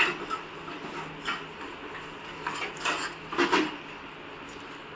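Metal kitchen utensils clinking and knocking against a cooking pot, a few separate strikes spread out.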